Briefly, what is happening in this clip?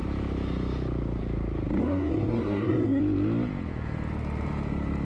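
Honda CRF450R motocross bike's single-cylinder four-stroke engine revving hard and dropping back again and again, as the rider accelerates, shifts and rolls off around the track.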